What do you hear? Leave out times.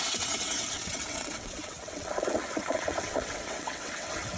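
Kohler Kingston toilet flushing.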